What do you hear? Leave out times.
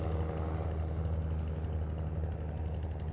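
Single-engine Mooney M20 propeller plane's engine and propeller droning steadily as it flies away, slowly fading.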